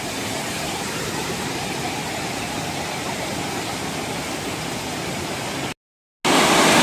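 Steady rushing of a waterfall's white water pouring over rock slabs and a small weir. About six seconds in, the sound cuts out completely for half a second, then comes back louder and hissier for about a second before settling.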